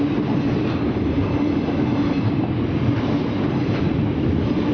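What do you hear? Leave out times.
Container flat wagons of a long intermodal freight train rolling past: a steady, loud rumble of steel wheels on rail, with scattered sharp clicks from the wheels over rail joints.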